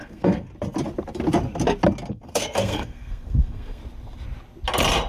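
Knocking and clattering of a landing net and gear against a small aluminum boat as a netted flounder is handled aboard, with a brief rush of noise about four and a half seconds in.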